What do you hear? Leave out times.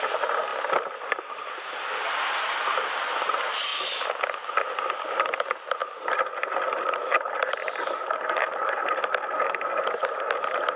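Steady vehicle noise with a faint steady whine, broken by frequent clicks and crackles.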